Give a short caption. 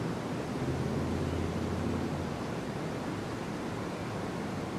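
Water from a fountain waterfall running steadily down a sloped, textured stone wall: a broad, even rush.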